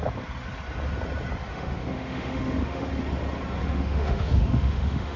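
Diesel engine of a Link-Belt 490 X4 crawler excavator running with a steady low rumble as the machine dumps a bucket of dirt into a side-dump trailer.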